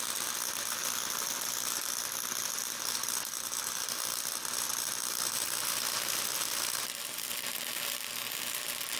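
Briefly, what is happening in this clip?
Flux-core arc welding: the arc crackles and hisses steadily as a bead is run on 1/8-inch steel.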